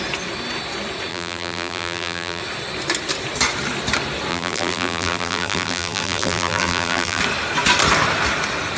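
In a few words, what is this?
filling machine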